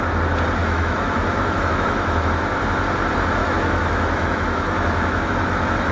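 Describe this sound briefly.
Steady low drone of a vehicle running, its deep hum holding even with no clear change.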